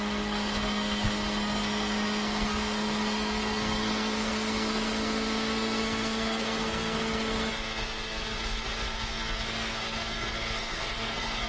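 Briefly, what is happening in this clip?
BMW S1000XR's inline-four engine and exhaust running steadily at highway cruising speed, a held drone with a low rush of wind underneath.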